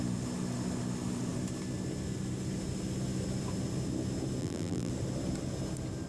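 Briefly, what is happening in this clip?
Beechcraft 99's twin turboprop engines and propellers heard from the cockpit during the landing rollout.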